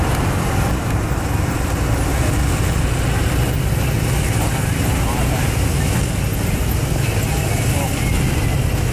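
Police motorcycles and escort vehicles of a procession passing at low speed: a steady, loud low engine and traffic rumble with no sudden events.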